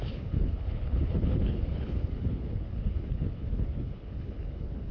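Wind buffeting the microphone of a paraglider pilot's camera in flight: a low, gusting rumble that swells and eases.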